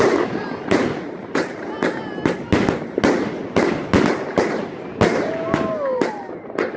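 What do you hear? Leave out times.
Many aerial fireworks going off at once.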